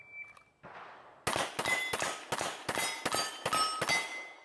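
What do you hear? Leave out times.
Rapid handgun fire in two quick strings of about eight to ten shots each, with steel plate targets ringing as they are hit.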